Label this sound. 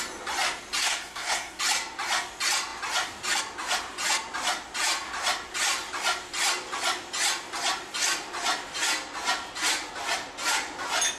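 chaff cutter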